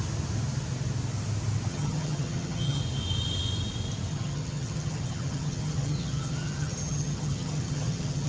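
Steady low rumble of wind buffeting the microphone outdoors, with a few faint high chirps about two and a half seconds in and again near the end.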